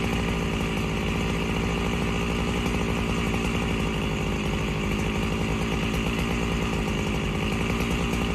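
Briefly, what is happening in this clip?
Freshly rebuilt Husqvarna 365 SP two-stroke chainsaw idling steadily on the ground.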